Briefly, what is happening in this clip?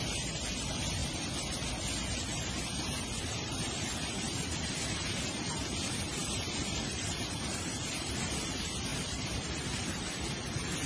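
Floodwater rushing in a steady, loud torrent.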